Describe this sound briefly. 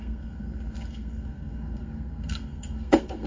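Small plastic parts clicking and scraping as a tiny plastic trailer stand is worked into a die-cast model trailer.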